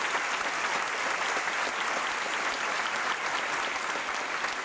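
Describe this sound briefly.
A theatre audience applauding steadily, a dense sustained clapping from a full house.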